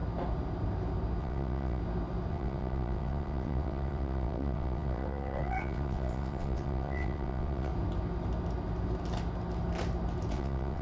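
A cat mews once, short and rising, about five seconds in, and gives a brief high chirp-like call a couple of seconds later. A few light clicks follow near the end, over a steady hiss and hum.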